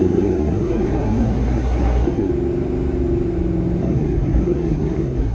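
A 1972 Chevelle's 502 cubic-inch big-block V8, heard from inside the cabin as the car pulls away under power. The engine note shifts about two seconds in, holds steady, then drops away near the end.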